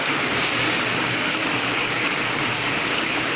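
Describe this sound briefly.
Rain falling steadily on corrugated sheet-metal roofs and walls, an unbroken hiss.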